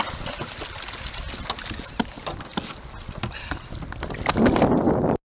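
Water sloshing and splashing around a landing net at the side of a kayak, with scattered sharp knocks and wind on the microphone. A louder rush of noise near the end, then the sound cuts off suddenly.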